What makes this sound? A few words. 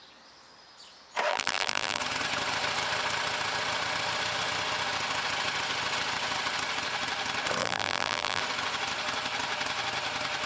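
motorcycle engine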